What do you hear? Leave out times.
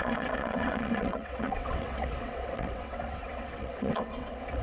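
Wind buffeting the microphone and water rushing along the hull of a sailing yacht driving through rough seas, with a few sharp knocks.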